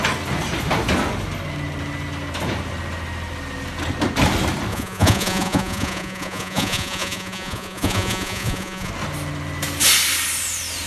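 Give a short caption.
Automated side-loader garbage truck at work: engine running while the arm tips a cart into the hopper with a string of bangs and knocks.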